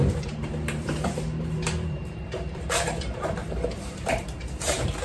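A boxed set of glass tumblers being unpacked by hand. There is a sharp knock just after the start, then a few scattered clicks and knocks of glass and cardboard box being handled.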